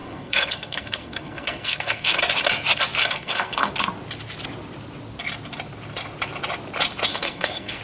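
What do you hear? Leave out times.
Lug nuts being spun onto wheel studs by hand.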